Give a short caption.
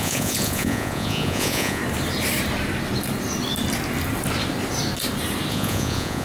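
Close-up eating sounds of a person eating okra in mustard curry by hand: soft chewing and wet lip smacks, with fingers working the food on a steel plate.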